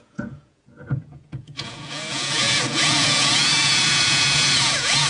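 A cordless drill boring a pilot hole for a bracket screw into the side of a particle-board chest of drawers. After a few light knocks as the bit is set in place, the motor winds up about one and a half seconds in, runs steadily, dips in pitch briefly and stops just before the end.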